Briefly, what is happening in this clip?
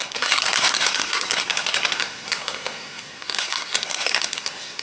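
Plastic instant-soup packet crinkling as it is handled, in two spells of dense, irregular crackle, the first longer and louder.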